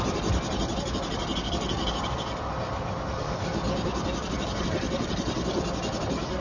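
Pen scribbling rapidly back and forth, a steady dense scratching, as when crossing something out.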